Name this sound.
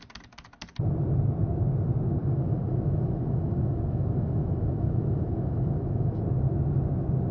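airplane cabin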